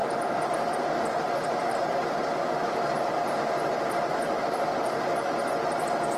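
Milling machine running steadily while a drill bit in its spindle bores out a broken exhaust manifold bolt in a Ford 460 V8 cylinder head.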